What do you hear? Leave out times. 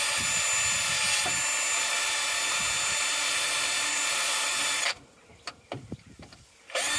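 Handheld rotary power tool polishing corrosion out of the Mazda MX-5 engine's coolant passage. It runs in bursts with a steady whine.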